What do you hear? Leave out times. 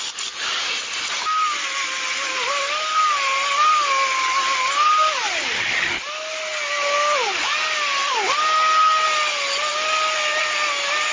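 Angle grinder's thin cutting disc slicing into a steel ring, with a steady grinding hiss.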